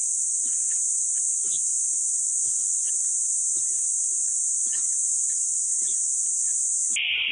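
A steady high-pitched hiss that abruptly drops to a lower-pitched hiss about six and a half seconds in. A faint voice is heard under it near the end.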